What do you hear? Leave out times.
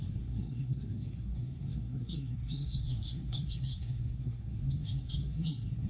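Small birds chirping in the background, many short calls throughout, over a steady low hum.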